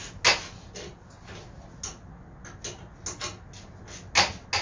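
Irregular sharp clicks and light metallic knocks of hand tools working on bolts under a riding mower, as its transaxle is being unbolted. The loudest come right at the start, about half a second in and about four and a half seconds in.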